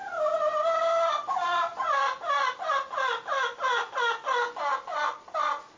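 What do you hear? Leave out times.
A chicken calling: one long drawn-out note.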